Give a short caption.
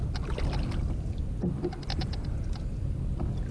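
Canoe paddling.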